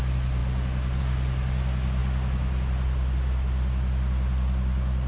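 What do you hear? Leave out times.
A steady low engine hum that holds the same pitch and level throughout.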